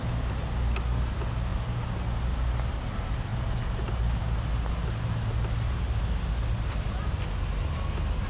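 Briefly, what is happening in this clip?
Steady low rumble of road traffic on a city street at night.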